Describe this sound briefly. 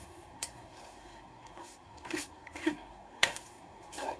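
Metal spatulas scraping and tapping on the frozen steel plate of an Ultratec ICR 2450 roll ice cream machine, spreading ice cream into a thin sheet.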